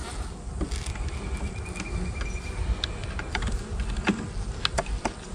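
Honeybees buzzing around an opened nuc hive, with scattered sharp clicks and scrapes as a metal hive tool pries apart the wooden frames.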